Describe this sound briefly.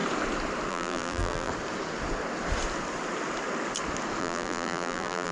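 Steady rushing of a mountain river's flowing water, with a few faint clicks and knocks scattered through it.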